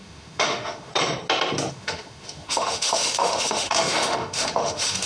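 Dishes and utensils being handled on a kitchen counter: an irregular run of knocks, clinks and rustles.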